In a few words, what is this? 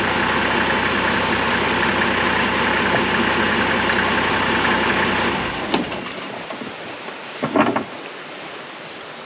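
vehicle engine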